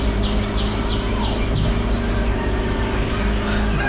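Rabbits chewing leafy greens and carrot: a quick run of soft crunching bites, about three a second, that stops about two seconds in, over a steady low hum.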